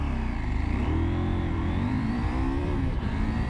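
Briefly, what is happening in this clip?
Husqvarna Norden 901's 889 cc parallel-twin engine pulling hard from a standstill under full acceleration.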